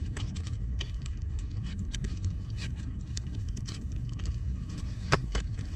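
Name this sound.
metal parts handling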